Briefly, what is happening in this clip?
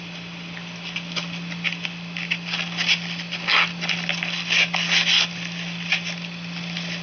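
A cat rubbing and pawing in a cardboard box strewn with dried catnip.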